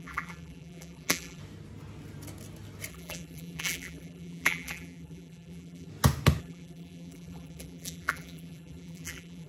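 Eggs being cracked one after another on a stainless steel mixing bowl: sharp taps and cracks of shell a second or two apart, the loudest a double knock about two-thirds of the way through.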